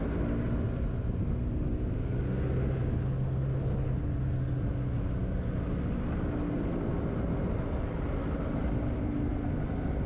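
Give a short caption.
Four-wheel-drive vehicle being driven on a soft sand track: the engine runs with its revs changing up and down, over a dense rumble of tyre and wind noise.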